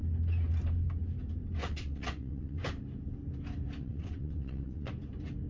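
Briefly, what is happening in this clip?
Cabin noise of an Airbus A330-300 taxiing, heard from a window seat over the wing: a steady low engine hum and rumble.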